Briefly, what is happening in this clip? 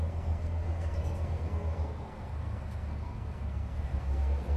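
Heavy diesel earthmoving machinery running continuously with a deep rumble that rises and eases with the load, with a few faint knocks.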